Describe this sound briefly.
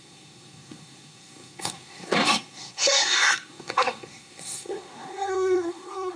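A baby crying and whimpering in a high chair.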